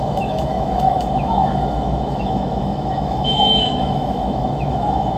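Steady low hum and hiss of background noise on a desk microphone, with a few faint computer-mouse clicks and a short high-pitched tone about three and a half seconds in.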